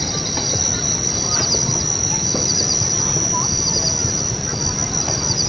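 Natural forest ambience: a steady high-pitched insect drone, with short clusters of quick chirps every second or so over a low rustling hiss.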